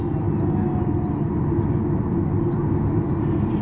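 Boeing 737-800 cabin noise while taxiing: the CFM56 turbofan engines at low taxi power giving a loud, steady drone with a strong low hum.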